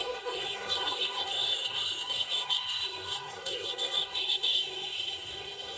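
Many car horns honking at once in a slow-moving motorcade, several held tones overlapping, over the rumble of traffic.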